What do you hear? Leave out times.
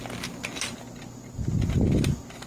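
Plastic Pyrastar twisty puzzle being turned by hand, its pieces clicking as the layers twist.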